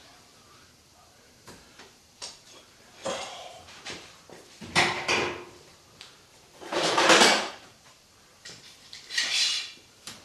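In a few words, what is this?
metal clamps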